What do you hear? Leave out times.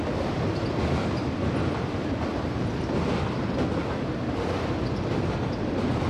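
Long freight train of autorack cars rolling past at speed: a steady rumble of steel wheels on rail, with clacks as the trucks cross the rail joints and brief high-pitched wheel squeals now and then.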